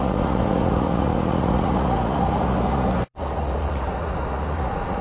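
Can-Am Spyder RT three-wheeled motorcycle's engine running steadily at cruising speed, about 4000 rpm at 56 mph, with wind rushing past behind the windscreen. A little past halfway the sound cuts out for an instant, then the same engine and wind noise carries on.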